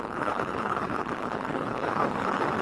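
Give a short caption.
A de Havilland Tiger Moth biplane's Gipsy Major engine running, mixed with air rushing past the open cockpit.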